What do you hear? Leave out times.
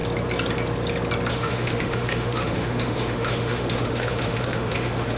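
Water dripping in many irregular light ticks over a steady low hum.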